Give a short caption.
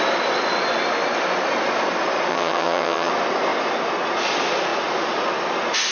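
Metrolink F59PH diesel locomotive and its passenger train rolling along the platform: a steady dense rumble of engine and wheels with a faint thin squeal and light ticks over the rail joints.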